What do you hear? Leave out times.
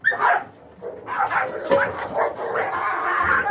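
Young Alabai (Central Asian Shepherd) dogs barking and yelping in loud, irregular bursts with short pauses, as in rough play or a scuffle among the pups.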